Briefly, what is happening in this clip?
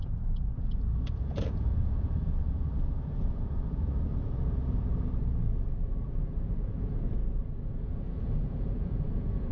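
A car being driven, heard as a steady low rumble of engine and road noise.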